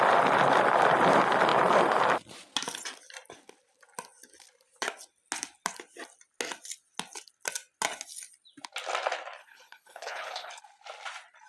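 Hand-operated plastic vegetable chopper whirring as it chops green capsicum for about three seconds. Then a knife taps and scrapes the chopped capsicum onto a plate in a series of sharp clicks, and near the end shredded cabbage rustles as it is pushed from a plate into a bowl.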